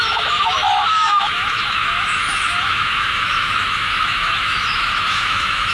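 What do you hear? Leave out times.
Ambience of a steady chorus of calling animals, an even drone throughout.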